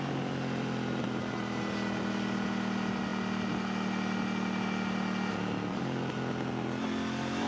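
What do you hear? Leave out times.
KTM 890 Duke R's parallel-twin engine through an HP Corse Evoxtreme 310 exhaust with its dB killer fitted, heard from the rider's seat while riding: its pitch climbs under throttle, drops sharply at gear changes and when the throttle closes, and holds steady on cruising stretches.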